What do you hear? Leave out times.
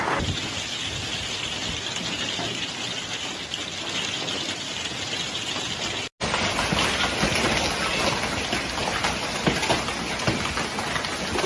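A hailstorm: dense hiss of hail and rain falling, with many sharp ticks and knocks of hailstones striking the ground and other hard surfaces. The sound changes abruptly a few times.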